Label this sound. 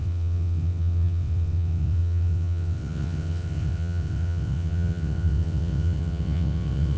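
airboat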